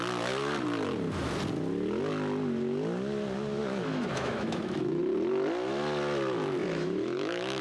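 Tube-chassis UTV's engine revving hard and dropping again and again, about once a second, as the driver works the throttle under load up a steep, slick hill climb.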